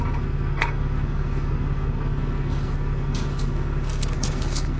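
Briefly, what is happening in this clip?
Tow truck engine idling steadily while metal clicks and rattles come from the wheel-lift's tie-down strap hardware as the car is secured.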